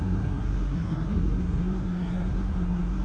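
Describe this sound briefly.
Steady low vehicle rumble with a steady hum, heard from inside a stationary car.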